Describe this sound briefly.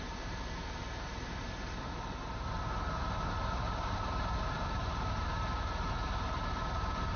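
Helicopter cabin noise.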